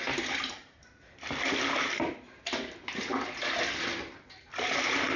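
Liquid soap mixture being stirred with a wooden stick in a large bowl: wet sloshing swishes in repeated strokes about a second long, as the soap base and water are worked to thicken.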